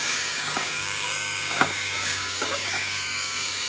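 Electric hair clippers buzzing steadily as they are run over a head of short hair during a buzzcut, with one brief click a little under two seconds in.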